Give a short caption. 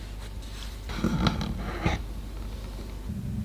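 Metal offset spatulas scraping and rubbing against the board and parchment.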